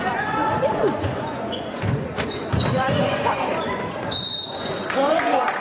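Basketball bouncing on a hardwood gym floor under crowd chatter, with a single high-pitched referee's whistle blast lasting under a second, about four seconds in. The whistle is the loudest sound.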